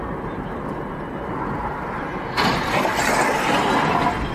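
Steady road noise heard from inside a car. About two and a half seconds in, a sudden loud crash starts and lasts nearly two seconds.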